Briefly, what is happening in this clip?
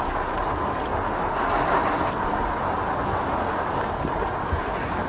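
Steady road and engine noise of a car driving slowly, heard from inside its cabin, with a low rumble throughout.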